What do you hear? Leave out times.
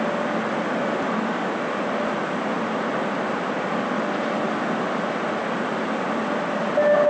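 Steady running noise of a Lima Metro Series 9000 train standing at the platform.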